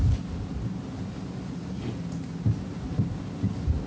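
Steady low room hum with about four short, dull low thumps: one near the start and three in the last second and a half.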